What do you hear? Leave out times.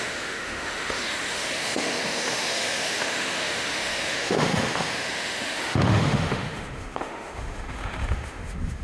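Array of ground fountain fireworks burning with a steady rushing hiss of sparks.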